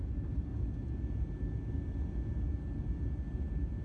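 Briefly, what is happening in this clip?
Boeing 737 jet engines heard from inside the cabin, spooling up for the takeoff roll.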